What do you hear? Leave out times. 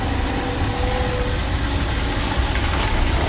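Bajaj Pulsar NS200 motorcycle's single-cylinder engine idling steadily.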